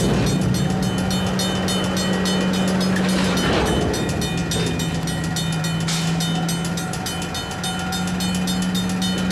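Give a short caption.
Railroad grade-crossing warning bells ringing rapidly and steadily over the low, steady running of a train working through the crossing. The train noise swells a few times along the way.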